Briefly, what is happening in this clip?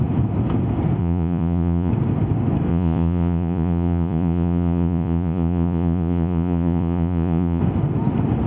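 Cabin noise inside an Airbus A380 taxiing: a steady low rumble from the engines and rolling gear.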